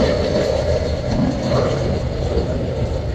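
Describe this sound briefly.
Jet engines of an Airbus A321 airliner on final approach.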